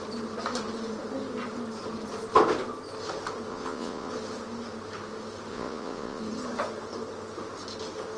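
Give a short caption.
Classroom room tone.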